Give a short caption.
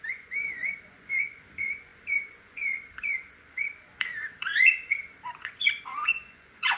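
Indian ringneck parakeet chirping.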